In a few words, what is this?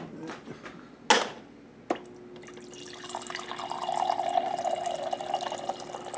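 water dispenser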